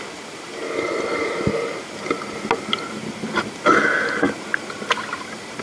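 Underwater pond sounds picked up by a submerged camera: a few short buzzing stretches and scattered sharp clicks, the loudest click about two and a half seconds in.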